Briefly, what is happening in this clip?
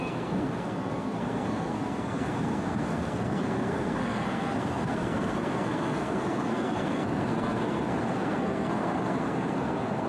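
Bombardier R62A subway train running away along the elevated track, a steady noise of steel wheels on the rails with a few faint, brief high squeals.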